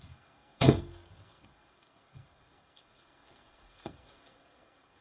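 Wooden soap cutter being worked on a loaf of cold process soap: one sharp clunk about a second in with a short ringing tail, then a softer knock about four seconds in.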